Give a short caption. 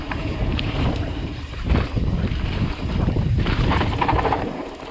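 Mountain bike descending a dirt downhill trail at speed: wind buffeting the head-mounted GoPro's microphone, tyres rumbling on the dirt and the bike rattling and knocking over bumps.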